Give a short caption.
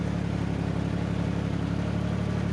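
Mahindra jeep's engine running steadily, heard from inside the jeep.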